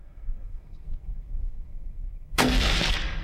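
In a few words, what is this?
rifle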